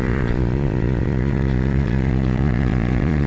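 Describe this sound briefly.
Motorcycle engine under way, heard from the rider's position.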